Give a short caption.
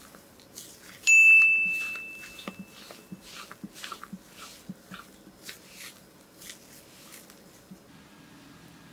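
Silicone spatula folding thick red velvet cake batter in a glass mixing bowl: soft squishing and scraping strokes.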